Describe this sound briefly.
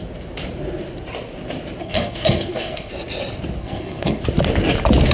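Footsteps crunching and scuffing over a gritty, debris-strewn concrete floor.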